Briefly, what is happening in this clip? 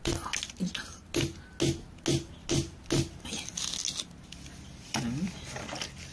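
A flat metal tool chipping and scraping at sandy rock around an embedded orange gemstone: many sharp taps and cracks, irregular and often in quick runs. There are a couple of brief hissing sprays of grit and water.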